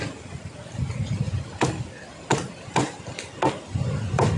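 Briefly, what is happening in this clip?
A curved machete chopping through raw chicken into a wooden log chopping block.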